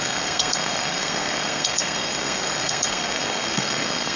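Computer mouse button clicking about once a second. Each click is a quick double tick of press and release, over near silence.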